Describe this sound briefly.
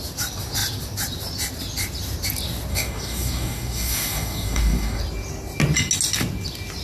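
Light clicks and clinks of a brass shower mixer valve with plastic pipe fittings being handled and turned.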